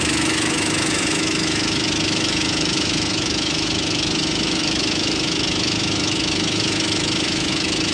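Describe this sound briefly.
Motor bangka's engine running steadily at cruising speed, one even droning tone, with water rushing along the hull and wind noise.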